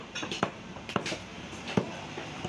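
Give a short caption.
Heavy cleaver chopping beef on a wooden stump chopping block.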